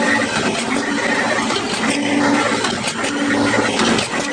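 Automatic wire mesh welding machine running through its cycle. A hum switches on for about half a second roughly once a second, with clicking and clatter in between.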